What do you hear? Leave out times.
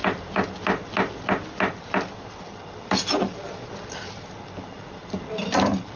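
Kitchen knife chopping on a cutting board.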